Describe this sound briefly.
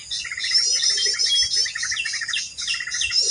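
A dense, unbroken chorus of small songbirds chirping and twittering, many high calls overlapping with no break, with a softer, lower call now and then.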